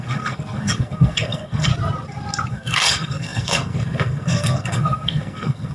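Eating by hand: chewing with scattered crunches and small clicks, and one loud crunch about three seconds in.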